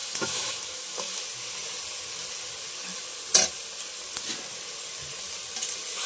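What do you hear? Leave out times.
Chicken curry sizzling in a hot iron kadai, with a metal spatula scraping and clicking against the pan now and then.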